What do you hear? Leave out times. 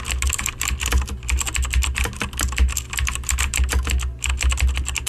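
Rapid computer keyboard typing: a quick, irregular run of key clicks with a couple of short pauses, over a low steady hum.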